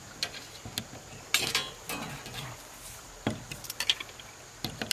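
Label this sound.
clatter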